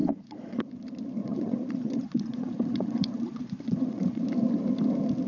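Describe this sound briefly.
Muffled underwater sound picked up by a camera in a waterproof housing.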